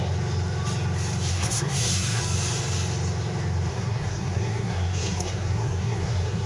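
Thick Schezwan sauce being stirred with a metal ladle in a pan over a gas burner, with a few light clicks of the ladle against the pan, over a steady low kitchen rumble.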